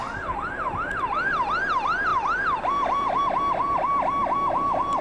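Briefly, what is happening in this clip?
Fire engine sirens cycling through wail, yelp and a fast warble.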